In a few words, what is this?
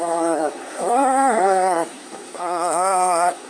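puppy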